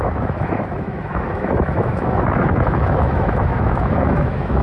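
Dassault Falcon 7X's three turbofan engines heard from the ground as the jet climbs out after takeoff: a steady low rumble with a few short crackles.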